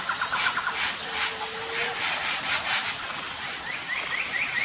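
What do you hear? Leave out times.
Outdoor ambience of birds chirping.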